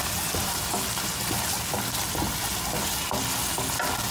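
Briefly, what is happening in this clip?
Minced chicken sizzling in a frying pan as it is stirred with a wooden spatula, with sharp clicks now and then as the spatula knocks against the pan.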